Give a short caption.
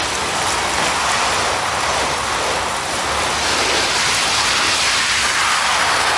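Garden hose spray nozzle spraying water onto cardboard laid over a raised bed.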